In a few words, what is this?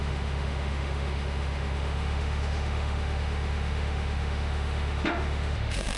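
tractor engine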